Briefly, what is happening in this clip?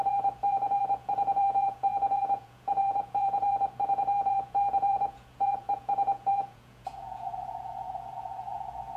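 Morse code sidetone from a Yaesu FT-1000MP transceiver, a single mid-pitched tone keyed in even, computer-timed dots and dashes, sending a CQ call on the 40 m CW band.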